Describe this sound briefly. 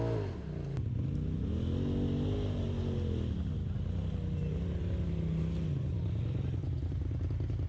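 Polaris RZR side-by-side engines revving up and down over and over as they crawl over rocky ledges.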